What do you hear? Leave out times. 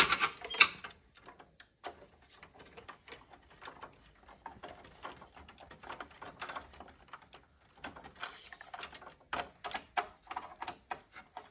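Hand screwdriver turning long mounting screws into a card reader on a vending machine's metal door: a run of small metal clicks and scrapes as the screws are worked into their threads, with a few sharper clacks.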